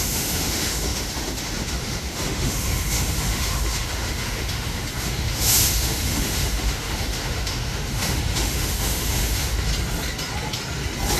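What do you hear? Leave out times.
New York City Subway R211A train running on the rails: a steady low rumble with irregular clicks as the wheels pass over rail joints.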